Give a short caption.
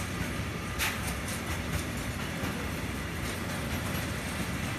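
Freight train of loaded tank wagons rolling past at close range: a steady rumble of steel wheels on rails, broken by irregular sharp clacks.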